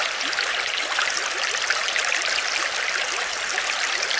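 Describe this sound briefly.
Aquarium water bubbling and trickling steadily, from streams of air bubbles rising through the tank, with a fine crackle of bursting bubbles.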